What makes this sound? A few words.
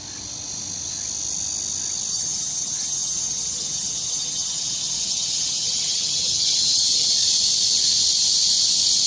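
cicada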